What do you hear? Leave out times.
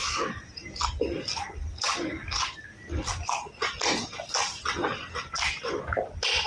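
A person chewing a mouthful of food: wet smacking and clicking mouth sounds, one after another.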